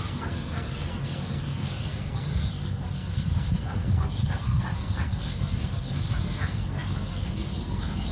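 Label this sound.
duck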